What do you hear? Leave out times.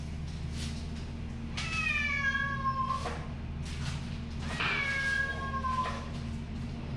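A frightened, caged cat crying with about five drawn-out, wavering meows.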